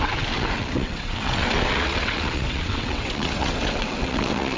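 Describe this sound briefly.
Wind buffeting the microphone over the rumble of a mountain bike's tyres rolling fast down a gravel trail.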